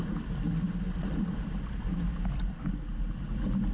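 Muffled underwater churning and low rumble of water stirred by swimmers kicking and pushing off, picked up by a camera submerged in a pool.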